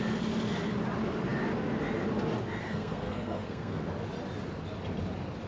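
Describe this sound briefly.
City bus engine running as the bus passes close by, its noise easing off as it moves away, while a WBTC tram comes up along the street rails amid steady street traffic.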